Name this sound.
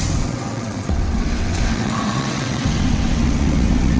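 vehicle engine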